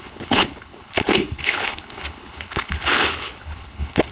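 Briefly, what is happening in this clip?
Thick, puffy slime squeezed, pressed and stretched by hand, giving irregular sticky clicks, pops and crackles.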